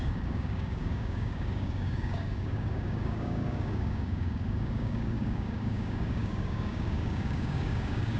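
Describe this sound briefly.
Steady low rumble of engine and road noise while riding through busy city traffic of motorbikes and tuk-tuks.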